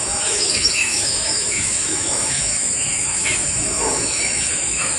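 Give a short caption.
Outdoor ambience.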